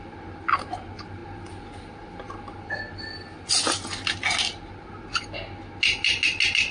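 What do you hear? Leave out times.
Small plastic and metal toy kitchen pieces clicking, tapping and clinking as they are handled and set down on a hard tabletop, in irregular runs of quick clicks with pauses between. A faint steady hum runs underneath.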